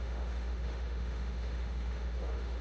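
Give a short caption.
Steady low background hum with faint, indistinct voices and a couple of light clicks.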